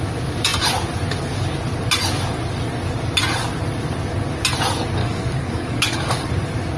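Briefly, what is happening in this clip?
Metal spatula scraping and clacking against a metal wok as shrimp in sauce are stir-fried.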